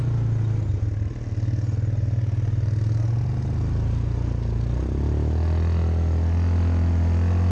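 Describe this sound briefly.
Side-by-side UTV engine running under load while driving over a rough dirt track, its pitch shifting a few times with the throttle.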